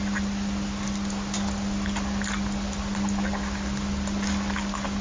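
Close mouth sounds of someone eating with her fingers: soft chewing with small wet clicks and smacks scattered irregularly, over a steady low hum.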